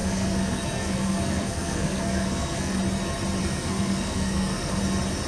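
Steady engine noise of an Embraer ERJ-145 regional jet heard from inside the cabin: a constant rumble and rush with a low hum that wavers slightly, from its rear-mounted Rolls-Royce AE 3007 turbofans.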